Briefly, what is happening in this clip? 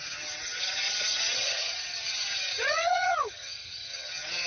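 Okuma Makaira big-game lever-drag reel screaming as a marlin pulls line off it.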